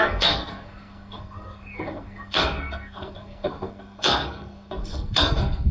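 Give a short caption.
Wire cutters snipping through welded steel wire mesh.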